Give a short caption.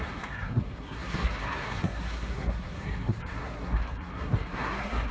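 Typhoon wind gusting hard.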